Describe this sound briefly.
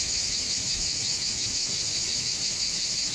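Dense daytime chorus of insects.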